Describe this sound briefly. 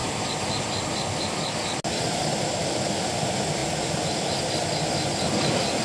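Steady rush of flowing river water, a full, even noise.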